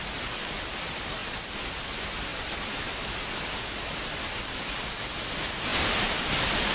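Steady outdoor background hiss with no distinct events, getting louder about six seconds in.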